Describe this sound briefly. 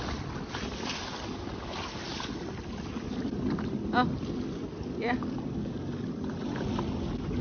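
A jet ski idling low as it creeps through choppy shallow water, with wind buffeting the microphone in gusts and small waves slapping against the hull.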